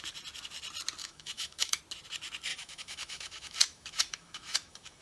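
800-grade glass paper rubbed lightly over the copper commutator of a small Dinky toy electric motor's armature, cleaning the worn, dirty copper back to bright. It makes a soft, quick run of fine scratching strokes, with a few sharper clicks.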